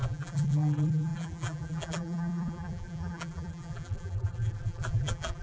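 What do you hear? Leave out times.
Scattered sharp clicks and light knocks of a hand working a cable and plastic connectors beside a truck's battery junction box.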